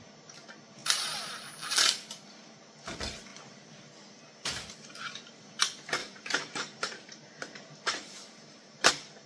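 Plastic parts of a GE Mac2000 ECG machine being handled and fitted together: a short scraping rustle, then a string of sharp clicks and knocks of plastic on plastic, the loudest knock near the end.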